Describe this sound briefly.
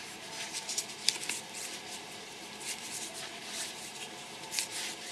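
Magic: The Gathering cards being flicked through by hand, each card slid off the front of the deck: a steady run of light card clicks and snaps.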